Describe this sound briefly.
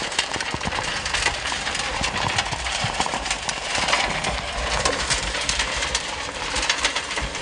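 Scale RC steel mining trommel running: its turning drum tumbles dirt and small stones, giving a continuous dense rattle and clatter over the hum of its small electric drive motors.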